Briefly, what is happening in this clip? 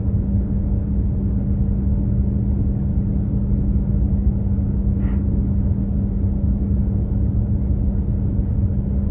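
Steady low drone of a container ship's engines and machinery under way, with a constant hum at one fixed pitch over a deep rumble.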